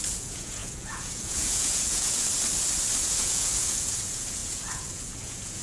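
Japanese maple branches and foliage rustling loudly as they are handled during pruning. A few sharp snips of hand pruning shears come right at the start, and the rustling swells about one and a half seconds in and eases after four. Three short high calls from an animal sound faintly in the background.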